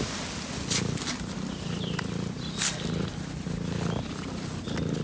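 Ginger-and-white domestic cat purring, a low steady purr in a run of pulses while it is stroked. Two short sharp clicks, about half a second in and again past halfway, the second the loudest sound.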